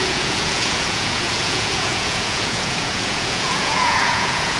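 Indoor swimming pool ambience: a steady hiss of moving pool water, with a faint brief higher sound about four seconds in.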